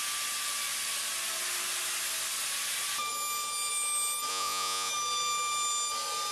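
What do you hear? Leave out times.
Power tools running: a table saw cutting cedar, a loud steady whine with hiss.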